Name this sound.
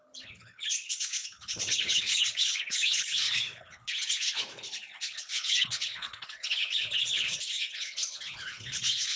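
budgie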